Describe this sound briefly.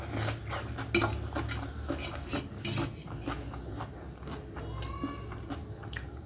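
Metal fork clinking and scraping against a steel plate in short, scattered flurries of sharp clinks.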